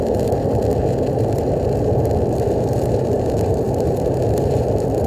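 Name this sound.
welding arc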